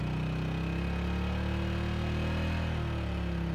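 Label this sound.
motorcycle engine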